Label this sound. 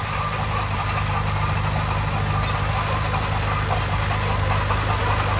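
construction machine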